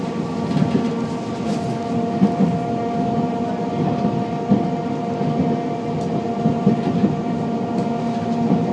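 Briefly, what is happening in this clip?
A streetcar running, heard from inside the car.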